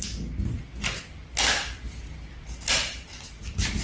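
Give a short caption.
A sheet of origami paper being handled, folded and creased by hand: faint crinkles, rustles and rubs of paper, coming in scattered spells with quiet stretches between.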